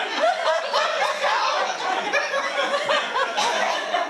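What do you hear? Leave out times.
A group of adults laughing together, with overlapping chuckles and bits of chatter.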